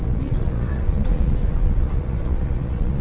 Huangpu District, Shanghai - Line 10 (Shanghai Metro)
from East Nanjing Road Station to Laoxime Station, Binaural recording, Zoom H6+ Soundman OKM II
Huangpu, Shanghai, China